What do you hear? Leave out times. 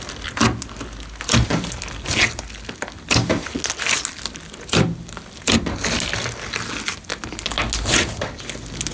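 Hands kneading and squeezing a large glossy mixed slime, which gives off irregular sharp wet clicks and crackling pops as it is pressed and folded.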